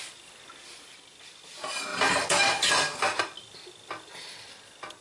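Pots and metal kitchenware being handled: quiet at first, then a loud clatter of knocks and scrapes about two seconds in, followed by a few lighter clicks.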